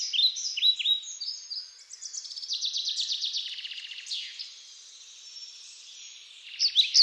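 Small birds chirping and singing: many short, high, down-slurred calls with a buzzy trill partway through, dying down briefly before loud chirping starts up again near the end.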